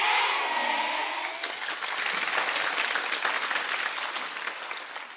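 A group of children clapping and cheering, with high voices shouting over the applause at the start. The applause fades out near the end.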